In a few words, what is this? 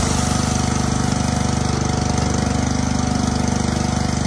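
pressure washer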